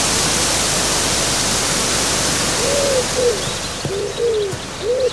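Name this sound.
pigeon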